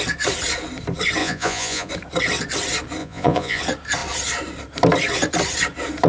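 Block plane shaving a wooden pencil blank held in a hexagon pencil-making jig, in a rapid series of short back-and-forth strokes, each a brief scrape of the blade cutting wood as one flat face of the pencil is planed.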